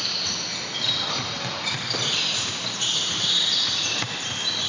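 Basketball game on an indoor court: the ball bouncing amid the steady noise of play, with a few sharp knocks and short high squeaks.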